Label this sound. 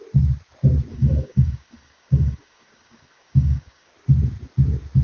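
paintbrush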